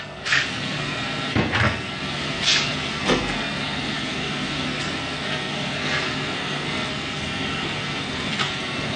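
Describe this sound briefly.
Kitchen knocks and clatter.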